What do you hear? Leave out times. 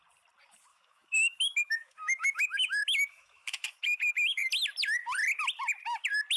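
White-rumped shama singing.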